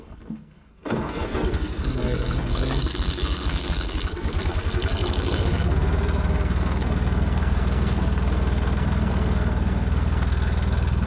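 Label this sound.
tractor engine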